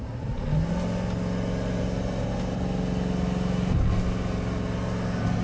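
Stock 2020 GMC Sierra 1500's 5.3-litre V8 revving up in the first second and held at steady high revs for a burnout attempt, with a brief thump about four seconds in. The tyres don't break loose: there is too much traction with the truck in four-wheel drive.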